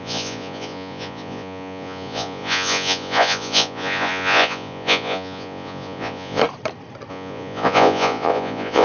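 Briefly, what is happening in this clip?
Cardboard and plastic packaging being handled and opened: crinkling and tearing with many short clicks and taps throughout.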